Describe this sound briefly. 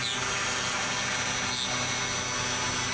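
CNC router spindle running at high speed, its bit cutting a jali lattice into an MDF sheet: a steady high whine over a dense cutting noise.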